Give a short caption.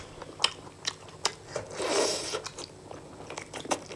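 Close-miked eating of spicy fried chicken by two people.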